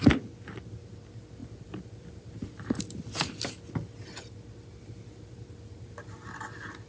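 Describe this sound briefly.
Handling sounds of a plastic HO-scale model locomotive, its cardboard box and paper sheet: scattered sharp clicks and knocks with short rustles and scrapes in between.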